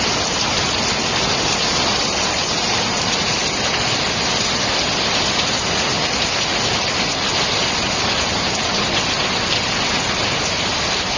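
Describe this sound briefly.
Steady rain falling on a flat rooftop, an even hiss of drops with no letup.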